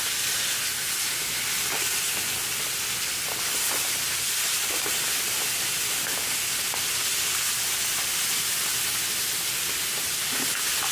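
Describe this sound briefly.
Brown gravy mix powder poured and shaken from paper packets into a plastic measuring cup of beef broth, with a steady hiss.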